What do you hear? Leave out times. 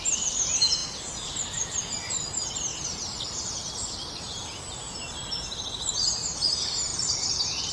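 Several songbirds singing at once in spring woodland, a chorus of overlapping whistles, chirps and rapid trills.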